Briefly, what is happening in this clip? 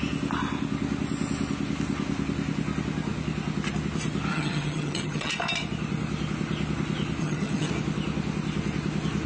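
A meat cleaver chopping Chinese cabbage on a wooden chopping board.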